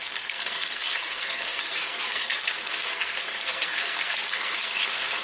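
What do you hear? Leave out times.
Strauben (funnel-cake) batter deep-frying in canola oil at 350 °F: a steady sizzle with scattered small crackles and pops.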